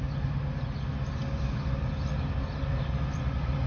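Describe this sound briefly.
Lead diesel locomotives of an approaching freight train, their engines a steady low drone that grows slowly louder as they come nearer.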